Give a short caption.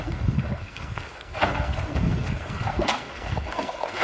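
Shallow stream water splashing and sloshing as men wade through it and push bamboo plunge-basket fish traps down into it.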